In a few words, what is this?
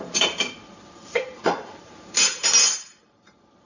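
sizzling milk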